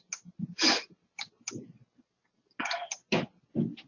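Scattered soft clicks from a computer, heard as the presentation is moved on through its slides, with a few faint brief breaths or mouth noises at the microphone in between.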